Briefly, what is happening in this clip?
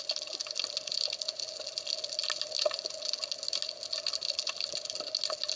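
Underwater sound over a rocky seabed: a constant, dense crackle of fine clicks over a steady hum.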